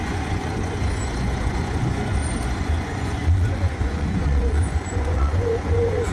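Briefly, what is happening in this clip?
Fire engine driving slowly past, its diesel engine running with a steady deep drone.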